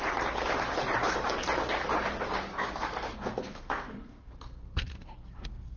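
Audience applauding for about four seconds, then fading out. It is followed by a few sharp knocks from the handheld microphone being passed between two people.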